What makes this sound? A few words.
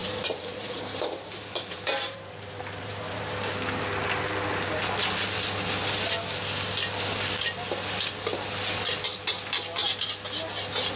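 wok stir-fry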